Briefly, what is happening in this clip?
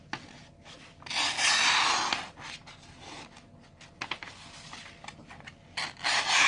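Main blade of a Boker Plus multi-tool slicing through sheets of paper: a run of short papery swipes.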